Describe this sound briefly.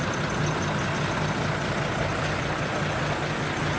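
Heavy truck diesel engine idling steadily.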